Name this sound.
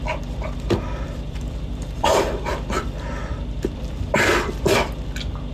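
human gagging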